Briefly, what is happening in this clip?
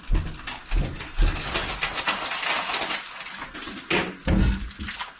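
Kitchen clatter at the sink.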